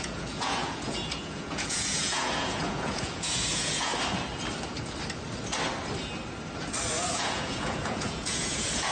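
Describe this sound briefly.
Two-cavity linear PET bottle blow molding machine running.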